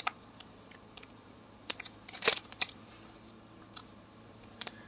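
Plastic bait package being handled: scattered faint crinkles and clicks, with a denser crackling cluster about two and a half seconds in.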